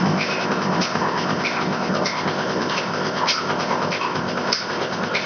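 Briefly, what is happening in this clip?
Workshop lathe running steadily while a hand-held cutting tool scrapes against a spinning metal pan, with scattered clicks from the tool.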